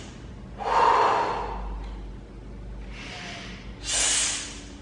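A man breathing loudly in and out through the mouth to show the breathing pattern for an overhead kettlebell press: four forceful breaths, two quick sharp ones each followed by a fuller one. The breath out is used to brace the core for the press.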